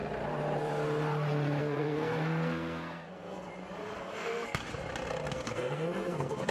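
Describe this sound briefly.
Ford Fiesta WRC rally car's turbocharged four-cylinder engine driven hard: revving up through the gears and dropping on the lift-offs and shifts, its pitch rising and falling again and again.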